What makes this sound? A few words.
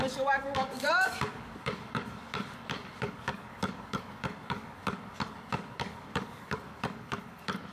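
basketball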